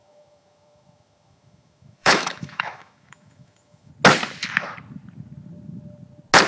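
Three single gunshots from an Ingram MAC-10 (M10) pistol, spaced about two seconds apart, each followed by a short trail of fainter knocks and ringing.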